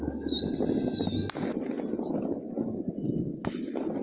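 Crunching footsteps on packed snow. A brief high squeal comes about half a second in, and sharp cracks come about one and a half seconds in and again near the end.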